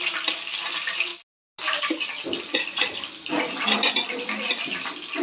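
Hot oil sizzling and crackling in a frying pan of shallow-fried fish, with a few sharp clicks of a metal spatula. The sound cuts out briefly about a second in and again near the end.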